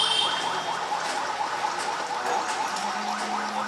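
Busy street traffic noise, with a brief high-pitched tone at the start and a steady low hum coming in about three seconds in.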